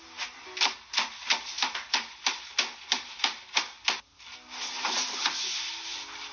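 Rapid snapping chomps: a run of about a dozen crisp clicks, roughly three a second, as a LEGO minifigure bites a croissant to pieces, followed about four and a half seconds in by a rustling, crunching hiss lasting over a second.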